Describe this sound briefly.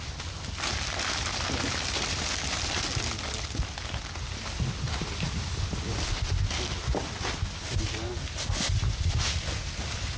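Handling noise from bare-rooting avocado seedlings: scattered knocks, taps and crackling rustle as potting soil is shaken and knocked off the roots and the black plastic sleeves are pulled away, with footsteps on soil.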